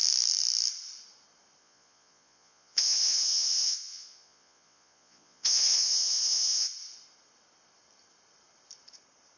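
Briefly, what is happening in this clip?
S08 mini stun gun firing its electrodes.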